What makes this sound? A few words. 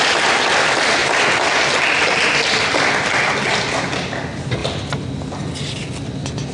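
audience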